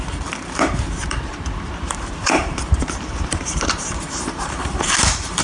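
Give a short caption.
Hands handling packaging and small plastic parts: irregular rustling with many scattered clicks and snaps, a few sharper clicks standing out.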